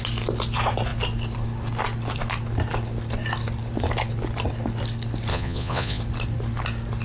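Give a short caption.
Close-miked chewing of mouthfuls of butter chicken curry and rice eaten by hand: wet mouth sounds, bites and occasional crunches throughout, over a steady low hum.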